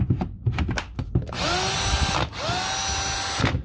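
A few sharp clicks as the rebuilt M18 battery pack is latched onto a Milwaukee M18 cordless drill. Then the drill's motor is run twice for about a second each, a whine rising in pitch and levelling off, with a third run starting at the very end. The drill is running on the rebuilt pack, a test that it powers the tool.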